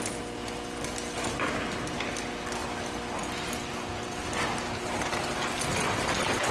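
Hoofbeats on soft arena sand from a three-year-old quarter horse gelding working cattle, with the cattle's feet shuffling, over a steady low hum. The loudest thuds come near the end.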